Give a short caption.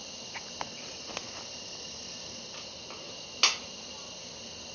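Crickets chirping steadily in the night.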